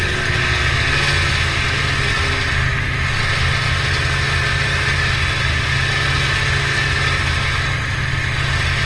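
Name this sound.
snowmobile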